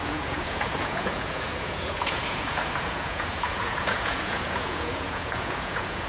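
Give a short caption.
Table tennis rally: a celluloid-type ball clicking sharply on bats and the table in an irregular run of quick ticks.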